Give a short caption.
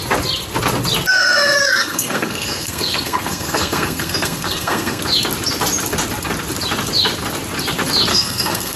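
A rooster crowing.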